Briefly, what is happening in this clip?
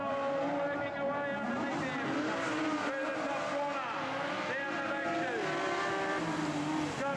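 Two modified production speedway sedans racing side by side on a dirt oval.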